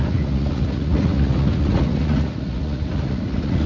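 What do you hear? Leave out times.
Road noise from a vehicle driving over a rough, muddy, unsealed road: a steady low rumble with scattered rattles and knocks as it rides over the bumps.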